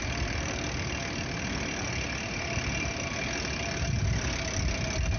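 Steady, fairly quiet hum of road traffic and a car engine from the street beside the path, with a few low rumbles a little before the end.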